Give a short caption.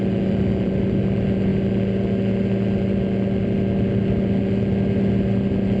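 Engine and propeller of a weight-shift microlight trike droning at a constant pitch in cruising flight, with no change in throttle.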